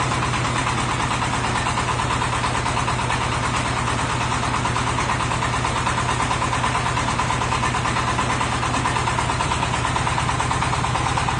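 Portable water-well drill rig running steadily while drilling a borehole: a continuous mechanical hum with a steady high whine.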